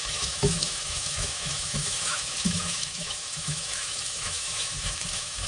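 Diced smoked sausage and onions sizzling in butter in a nonstick pot, with a steady hiss, while a silicone spatula stirs them, knocking and scraping softly against the pan at irregular moments.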